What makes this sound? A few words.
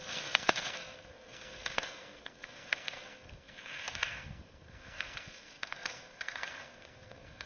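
skis on snow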